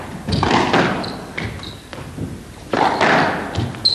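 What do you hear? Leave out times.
A squash rally.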